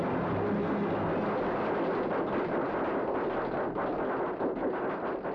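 Train running: a loud, dense rushing noise with a fast, regular rhythmic clatter that grows stronger in the second half.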